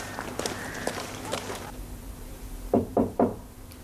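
Three knocks on a door in quick succession, about three seconds in. Before them, outdoor street sounds with scattered light steps and clicks.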